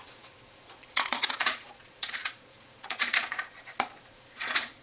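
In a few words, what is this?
drill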